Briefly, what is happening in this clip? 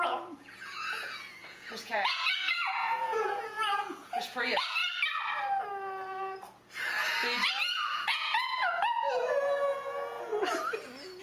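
Chihuahua howling, a series of long wavering howls that rise and fall in pitch, broken by short pauses.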